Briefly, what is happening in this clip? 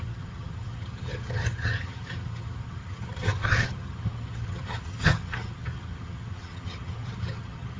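A knife slicing kernels off a fresh corn cob into a stainless steel bowl.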